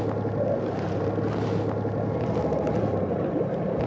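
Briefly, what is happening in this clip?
Outboard motor of an inflatable rescue boat running steadily as a low, even hum, with a few brief knocks.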